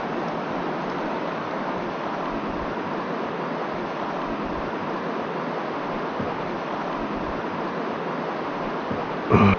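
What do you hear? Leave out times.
Running river water rushing steadily past a drifting kayak.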